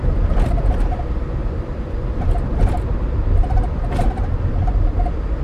Kramfors N, Sverige - Snowy mountain drive in old Volvo
Movable recording from inside my old Volvo on snowy bumpy roads in the mountains down to a less bumpy coastland rainy urban place, and the car (which isn´t in very perfect state) made some wonderful composition by itself - so i had to record this. The actual road is the mountain road between Sollefteå and Örnsköldsvik. When the recording is starting we´re somewhere around Gålsjö and when it is stopping we´re in Örnsköldsvik city by the seacoast. The climate changes as the vehicle moves more down to the sealevel. More high up there is a lot of snow (and problems with the state of the road aswell).
Some notes written on the 3rd jan 2012:
the actual car journey was made in december, around the 8th 9th or
something thereabout - and captures a sound i have been hearing for
years in my car - - that only comes through under some special
conditions - it´s like the weather humidity is affecting the
squeeking... well you will hear - it´s not very special except this
Sweden, 10 December 2011